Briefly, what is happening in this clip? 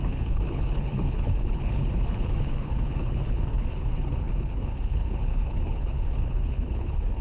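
Heavy rain and wind on a moving car, heard from inside the cabin: a steady rush of rain on the roof and windshield over tyre hiss on the flooded road, with a low rumble that swells in gusts. A few sharp ticks come through.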